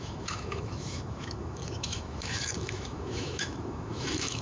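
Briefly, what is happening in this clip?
Irregular crunches, clicks and scrapes of something being handled close by, coming in short clusters with quieter gaps between them.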